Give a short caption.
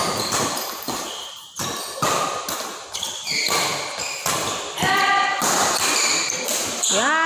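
Doubles badminton play in an echoing sports hall: repeated sharp racket strikes on the shuttlecock mixed with players' voices and calls.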